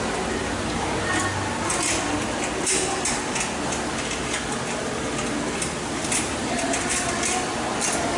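Scattered light clicks and taps of a metal network switch's mounting ears being fitted against steel rack rails, over steady background noise.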